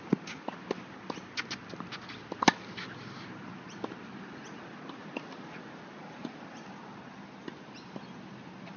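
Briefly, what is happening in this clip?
Tennis rally.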